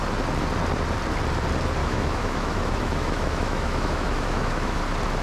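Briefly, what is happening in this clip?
Heavy rain pouring steadily onto a paved road, a dense even hiss with a steady low rumble underneath.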